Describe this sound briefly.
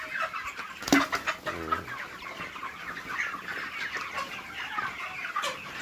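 A flock of broiler chickens cheeping and clucking together, dense and continuous, from birds the keeper says are ill with a throat and breathing problem.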